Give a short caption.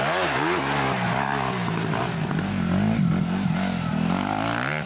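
Suzuki RM-Z 250 four-stroke single-cylinder motocross bike revving up and down as it is ridden hard, its pitch rising and falling with each burst of throttle.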